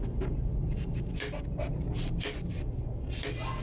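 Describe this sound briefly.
Kitchen knife slicing chayote on a plastic cutting board.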